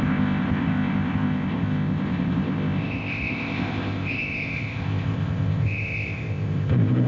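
Diesel engines of a Class 55 Deltic locomotive (twin Napier Deltic two-stroke engines) running with a steady low drone, which grows louder and fuller about six and a half seconds in as the locomotive opens up to pull away. Three short high tones sound in the middle.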